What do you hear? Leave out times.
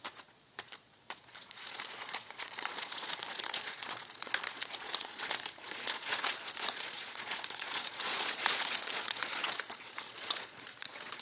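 Thin plastic crinkling and crumpling in uneven bursts as a black plastic mailer bag is torn open by hand and plastic-wrapped packs of wipes are pulled out and handled, with some tearing and short pauses.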